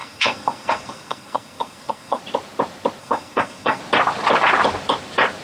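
A faint, steady series of light clicks, about five a second, starting under half a second in and getting louder in the second half.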